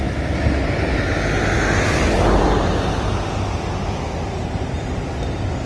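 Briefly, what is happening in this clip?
A motor vehicle passing by over a steady low rumble.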